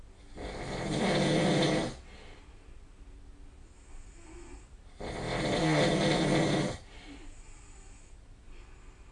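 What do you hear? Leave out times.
A person snoring loudly.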